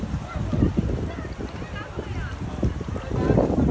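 Wind buffeting the phone's microphone, with the voices of people around in the background.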